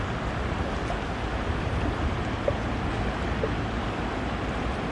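Steady rush of flowing river water, with wind rumbling on the microphone.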